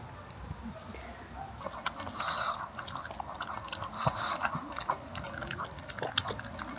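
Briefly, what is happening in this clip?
Small mixed-breed dog eating sujebi soup from a bowl close to the microphone: soft wet chewing and many small clicks and smacks of the mouth, with a few louder bursts.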